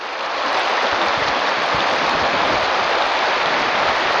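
Steady rushing of a shallow river current running over gravel, fading in over the first second.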